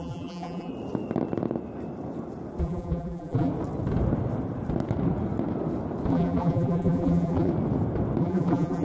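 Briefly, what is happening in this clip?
Fireworks display: aerial shells bursting in a rapid series of bangs over dense crackling.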